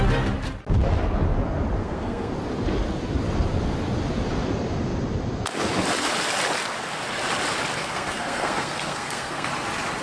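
A large splash as a person lands in a swimming pool, about five and a half seconds in, followed by churning water. Before it there is a low rushing noise.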